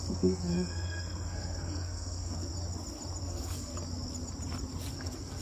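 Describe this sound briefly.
Insects trilling steadily at a high pitch, with a low steady hum underneath.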